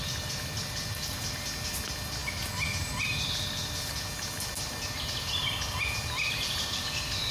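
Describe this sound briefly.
Small woodland birds chirping and calling in short, scattered notes over a steady low rumble.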